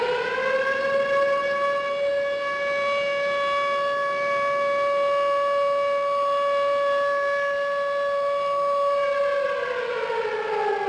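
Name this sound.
siren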